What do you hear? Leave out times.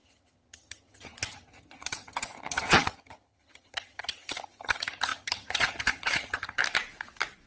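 Kinder Joy egg wrappers and foil seals crinkling and tearing as they are peeled open by hand. The sound comes in irregular bursts with sharp clicks in between.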